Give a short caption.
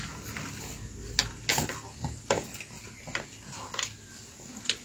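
A baby's high-pitched squeals.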